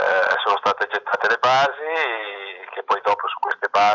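A man speaking, heard through a video-call connection.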